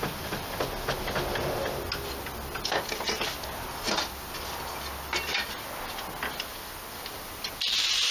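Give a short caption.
Scattered knocks and clatter as a plywood jig and a metal turbine blade are set into a steel bench vise.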